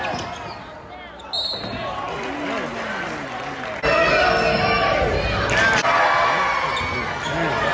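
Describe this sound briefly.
Basketball game on a gym's hardwood floor: sneakers squeaking in short chirps and a basketball bouncing, with voices from the crowd and players.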